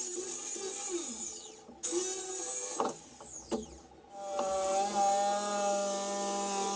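Handheld circular saw cutting through a sheet of MDF in two short runs, its whine falling away as the blade spins down after each, then an electric jigsaw running steadily through the board until it stops abruptly near the end.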